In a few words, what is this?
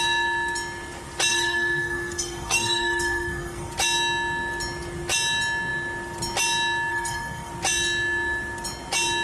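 level crossing bell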